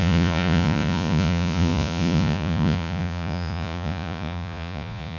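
Train of passenger coaches rolling away over the rail joints, with a low rumble and irregular wheel clicks fading steadily as it recedes.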